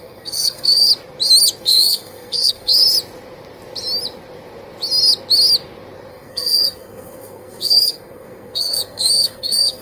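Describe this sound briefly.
Baby pigeon (squab) squeaking loudly and repeatedly, short high-pitched peeps in quick runs with brief pauses between. It is begging for food, still hungry after a big feed.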